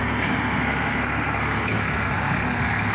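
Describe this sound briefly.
Massey Ferguson 7250 DI tractor's three-cylinder diesel engine running steadily under load as it drags a land leveller through loose soil.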